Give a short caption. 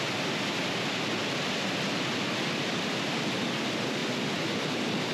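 Fast, muddy stream pouring over rocks at a waterfall cascade: a loud, steady rush of water.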